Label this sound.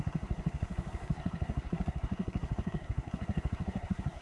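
motorcycle engine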